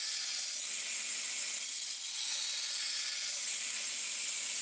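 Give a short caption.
Belt grinder running a 120-grit belt while a steel chef's knife blade, made from old scythe steel, is ground against it. The grinding noise is steady and high-pitched, and its tone shifts several times as the blade is pressed and moved across the belt.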